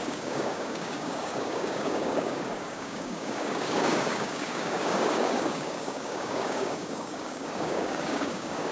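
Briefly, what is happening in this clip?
Sailing boats under way.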